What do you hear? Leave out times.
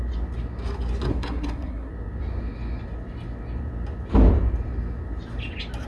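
Small cage birds moving about a wooden cage: light clicks and scratches over a steady low hum.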